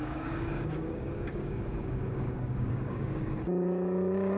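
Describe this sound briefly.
Nissan GT-R R35's twin-turbo V6 through an Armytrix aftermarket exhaust, revving hard and accelerating through the gears. The pitch climbs steadily and drops sharply at each upshift, over several loud pulls in a row.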